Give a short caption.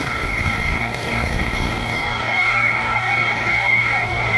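Motor-driven rotary drum of a spoon-shaping machine running with a steady high whine while it grinds out the bowl of a wooden spoon.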